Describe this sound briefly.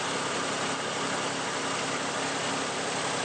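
Massey Ferguson 35X tractor's three-cylinder Perkins diesel engine idling steadily.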